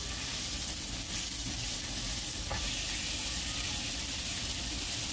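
Slices of beef top blade (부채살) sizzling steadily as they fry in hot fat.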